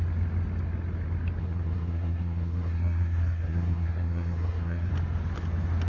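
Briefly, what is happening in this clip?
Shamrock 26 boat's 210 hp Cummins diesel heard from a distance as a steady low drone, growing slowly louder as the boat runs toward the listener at speed.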